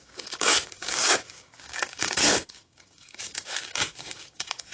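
A Topps Champions League sticker packet being torn open by hand: a few short rips of the wrapper, the loudest about two seconds in, then lighter crinkling as the packet is pulled apart.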